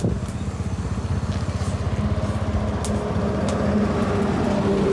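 A small motor vehicle's engine running steadily close by, with a fast even pulse and a steady hum, growing slightly louder toward the end.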